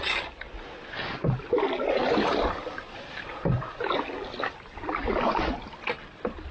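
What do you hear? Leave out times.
Double-bladed carbon paddle stroking water beside an Old Town Pack Canoe.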